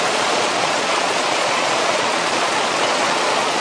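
Loud, steady rush of a waterfall pouring into a churning pool of whitewater.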